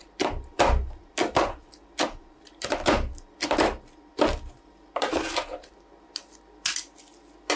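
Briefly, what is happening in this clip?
Steel spatulas chopping and scraping ice cream mix on the frozen metal plate of a roll ice cream machine: irregular sharp taps of the blades on the plate.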